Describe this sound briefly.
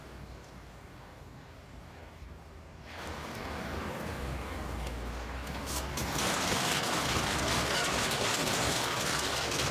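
1974 Ford feed truck's engine running as it drives up.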